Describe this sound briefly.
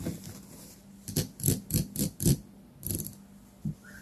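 A fountain pen clicking and rattling against a spiral-bound notebook as a cat bats at it with its paw. The light taps come in uneven clusters with short pauses between them, over a faint steady hum.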